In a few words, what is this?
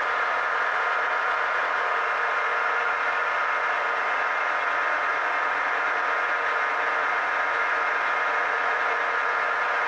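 milling machine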